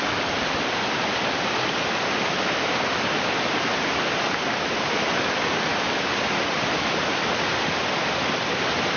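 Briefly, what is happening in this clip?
Creek water rushing and splashing over rocks in small cascades: a steady, even rush.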